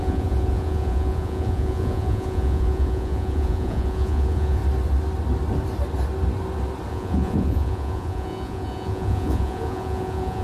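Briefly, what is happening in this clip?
Electric tram running along street track, heard from inside the car.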